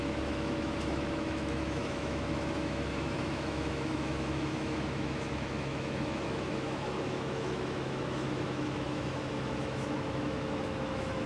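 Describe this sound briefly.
Inside a bus driving along a highway: steady engine drone and road noise, with a few held tones that shift slowly in pitch.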